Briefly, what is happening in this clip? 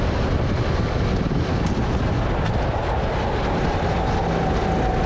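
Sodi RX-8 kart's 270cc four-stroke engine running hard on track, its pitch rising and falling with the corners, under a heavy, steady rushing noise on the helmet-mounted camera.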